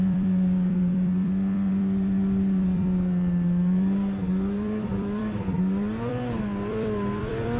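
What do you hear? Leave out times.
2016 Arctic Cat M8000 snowmobile's 800 cc two-stroke twin, fitted with a Boondocker turbo kit, running hard under throttle.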